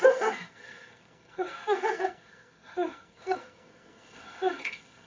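A man laughing in several short bursts of falling 'ha' syllables, about a second apart, the last ones single and drawn out.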